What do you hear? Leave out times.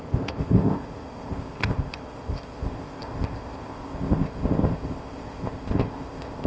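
Wind gusting on the camera microphone in irregular rumbling bursts, with faint scattered clicks from handling the fish grippers and tackle.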